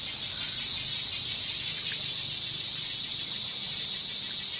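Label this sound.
insects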